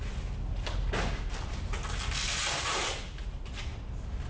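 Hook-and-loop strap of a wrist weight being ripped open: a short tearing noise about a second in, then a longer, louder tear about two and a half seconds in.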